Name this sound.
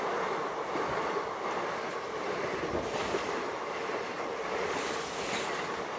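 passing train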